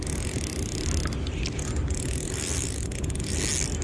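Spinning reel working under load during the fight with a hooked queenfish: a mechanical whirring with a few clicks, over a steady low rumble.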